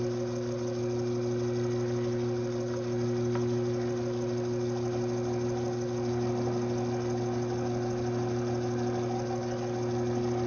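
Taig micro lathe running with a steady motor hum while a center drill in the tailstock chuck cuts a center hole in the end of a spinning mild steel part. A higher whine joins about halfway through and stops right at the end.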